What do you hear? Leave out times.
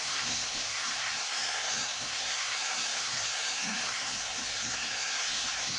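Broccoli florets and potato pieces sizzling in hot oil in a metal kadai as they are stirred and tossed with a metal spatula.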